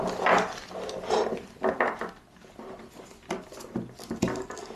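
Light, irregular handling knocks and rustles, about five in all, as a flash bounce diffuser is fitted with its velcro strap onto a camera flash.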